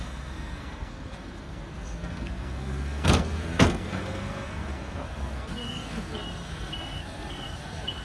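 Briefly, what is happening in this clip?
Two loud bangs of an ambulance's rear doors being shut.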